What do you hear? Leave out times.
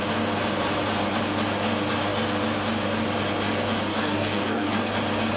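Rotary brush glass-bottle washing machine running: a steady low motor hum under the even whir of brushes spinning inside the glass bottles.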